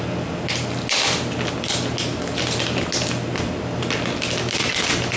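Clear plastic bag crinkling and rustling in irregular bursts as a metal CPU water block is unwrapped from it by hand, with a sharp click about a second in.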